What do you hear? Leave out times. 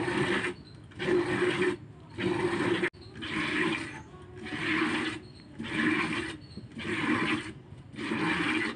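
Hand milking.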